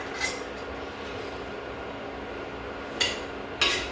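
Kitchen utensils and dishes clinking against each other: a sharp clink at the start, a lighter one just after, then two more about three seconds in, over a faint steady hum.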